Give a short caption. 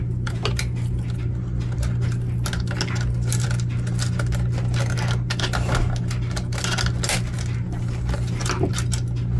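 Small clicks and taps of hands and a screwdriver working wires and cable connectors loose from a printer's main board.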